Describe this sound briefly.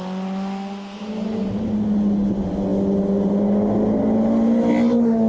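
Lotus Elise 111R's Toyota 2ZZ-GE 1.8-litre four-cylinder engine driven hard, revving up through the gears and dropping back for bends, its pitch climbing and falling again and again. Several passes are joined with abrupt changes in the sound.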